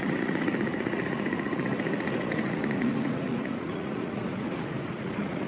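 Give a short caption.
A steady mechanical rumble with a faint high whine.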